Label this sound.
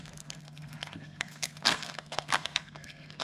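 foil wrapper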